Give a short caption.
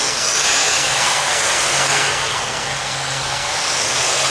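Radio-controlled cars racing on a dirt oval: a continuous whine and tyre hiss that swells and fades as the cars pass.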